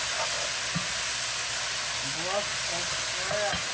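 Brussels sprouts, broccoli and onion sizzling in a hot nonstick skillet with a steady frying hiss as they are stirred with a spatula, which knocks against the pan about a second in and twice near the end.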